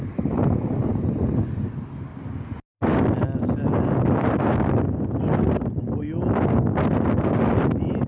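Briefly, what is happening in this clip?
Strong gusty wind buffeting a phone's microphone: a loud, rough rumble.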